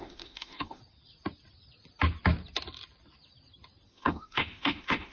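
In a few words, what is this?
hand tool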